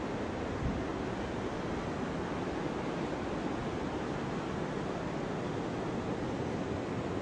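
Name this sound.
river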